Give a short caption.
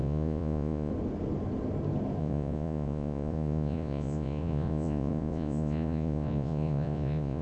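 Dark ambient drone.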